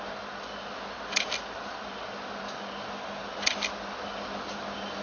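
Low steady rumble of an approaching diesel freight train. A sharp double click cuts through twice, about two seconds apart.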